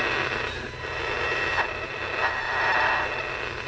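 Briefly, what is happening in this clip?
Static hiss with a steady buzzing hum and a thin high whine from a GE 7-4545C clock radio's speaker as it is tuned across the AM band between stations. The interference is probably caused by a nearby fluorescent light.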